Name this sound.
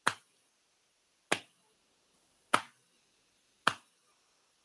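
hand slap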